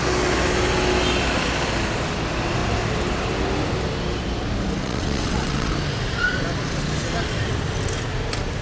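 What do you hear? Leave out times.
City street traffic: cars, buses and motorbikes running and passing.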